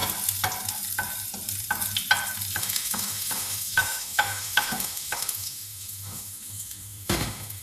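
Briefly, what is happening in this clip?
Chopped garlic sizzling in olive oil in a nonstick frying pan.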